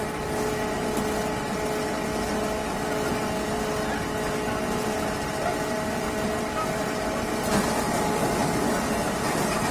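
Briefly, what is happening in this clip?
Mobile apple press running: a steady machine hum from its motor and belt-driven drive.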